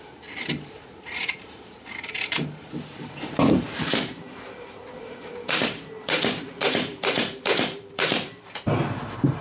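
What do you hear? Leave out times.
Scissors snipping through jute burlap.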